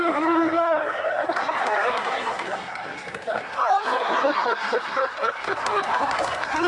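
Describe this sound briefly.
People talking and calling out among a crowd of spectators, with overlapping voices throughout.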